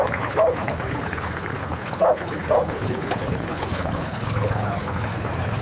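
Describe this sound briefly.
Crowd lining a street applauding politely as a slow funeral procession of cars passes.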